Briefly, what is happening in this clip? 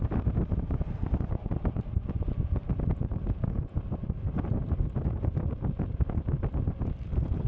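Wind buffeting the microphone of a camera on a moving e-bike.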